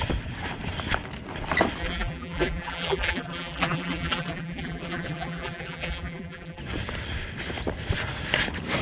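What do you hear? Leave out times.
A hooked catfish splashing and swirling at the water's surface as it is played to the bank, mixed with irregular clicks and knocks from handling the rod and reel.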